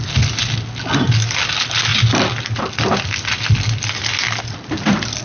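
A heap of metal costume jewelry (chains, earrings, beads) jangling and clinking as hands rummage through it, a steady run of small rattles and clicks.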